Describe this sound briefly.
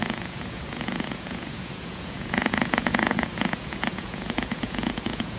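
Domestic cat purring softly while dozing.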